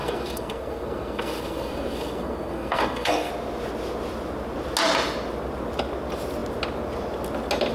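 A few short knocks and clunks at irregular intervals, the loudest about four and a half seconds in, from working a go-kart's hydraulic brakes (pedal being pumped, bleeder being worked) while air is bled from the lines. A steady low hum runs underneath.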